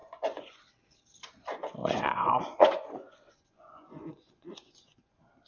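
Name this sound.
paper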